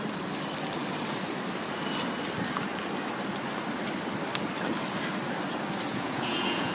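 Thin batter sheets sizzling steadily on a hot flat iron griddle, with a light scatter of faint crackles.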